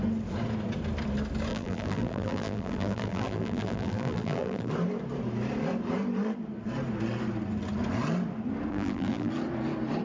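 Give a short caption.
Off-road race car engines revving hard as the cars climb a rocky desert wash; the engine note rises and falls again and again with the throttle, with sharp cracks throughout.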